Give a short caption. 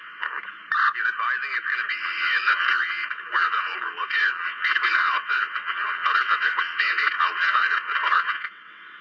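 Police dispatch radio traffic: voices over a narrow, hissy two-way radio channel.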